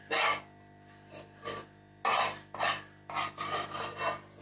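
A spoon scraping in a run of short, rasping strokes, the loudest about half a second in and just past two seconds, as solid ghee is scooped and added to raw meat in an aluminium pressure cooker.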